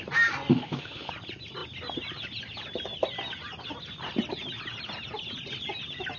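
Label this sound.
chickens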